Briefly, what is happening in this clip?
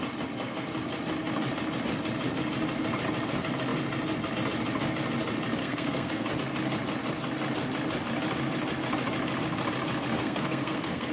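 Butterfly treadle sewing machine running, set going by hand at the balance wheel and kept going by pedalling the treadle.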